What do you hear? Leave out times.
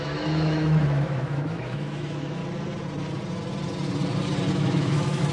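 Heavy truck engine revving as it pulls away over dusty ground, with a rush of tyres and grit.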